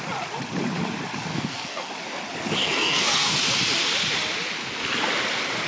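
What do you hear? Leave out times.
Small waves washing and lapping on a sandy shore among rocks, with some wind on the microphone.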